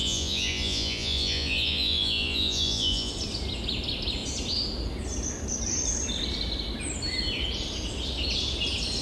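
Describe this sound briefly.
A dense chorus of many small birds chirping and twittering over one another without a break, over a steady low rumble.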